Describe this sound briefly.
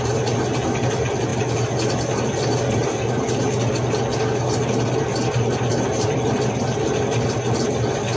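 A steady low background hum runs throughout, with faint scattered ticks and rustles from hand-stitching felt with needle and thread.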